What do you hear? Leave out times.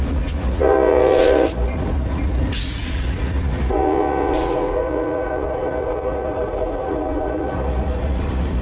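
Nathan K5LA five-chime air horn on a pair of EMD SD40-2 diesel locomotives sounding long, long, short, long: the grade-crossing signal. The short blast is the loudest as the locomotives draw close.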